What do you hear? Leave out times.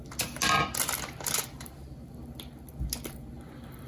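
Kitchen shears snipping through a raw chicken leg's joint.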